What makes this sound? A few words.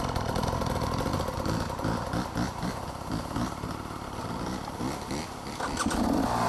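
motorcycle engine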